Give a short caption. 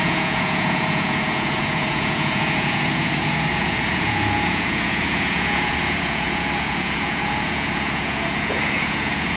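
Large truck-mounted mobile crane's diesel engine running steadily under load as it lifts and swings a steel bridge girder.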